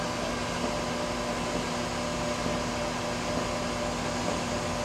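RMT S-FAB PDM 17-24 double-miter bandsaw running with a steady mechanical hum and whir as its saw bow lowers.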